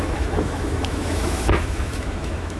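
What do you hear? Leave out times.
Aerial firework shells going off.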